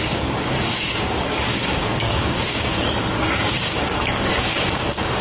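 Steady background hiss and low hum, with soft hissing puffs coming and going every second or so, a faint click midway and a short louder burst near the end.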